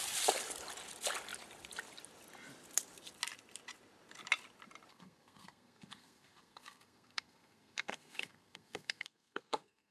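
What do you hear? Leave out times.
Wet tobacco leaves and stems crinkling as they are handled in a bucket of water.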